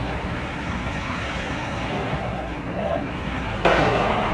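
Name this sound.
waves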